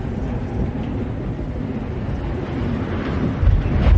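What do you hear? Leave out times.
Low rumble of a power-plant smokestack toppling in an explosive demolition.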